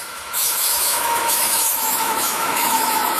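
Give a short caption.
A diesel locomotive running light goes past with its engine running and steady high tones over the rumble of its wheels. The sound fades.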